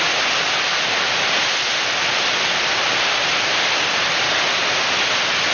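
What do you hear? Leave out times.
Whitewater of the Eisbach river's standing surf wave rushing loudly and steadily, with no breaks.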